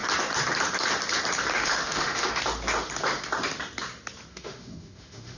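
A small audience clapping in a classroom: many hands together, strong at first and dying away after about four seconds.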